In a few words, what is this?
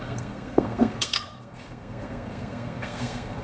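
pouring water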